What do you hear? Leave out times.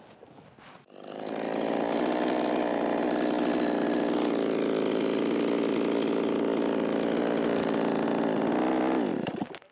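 Petrol chainsaw cutting into a coconut palm trunk at full throttle, its engine speed rising and falling again and again.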